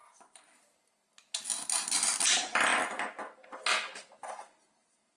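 Hook-and-loop (velcro) fastener tearing as the two halves of a wooden toy lemon come apart. A few light clicks come first, then a rasping rip lasting about three seconds, with a brief break before a last shorter tear.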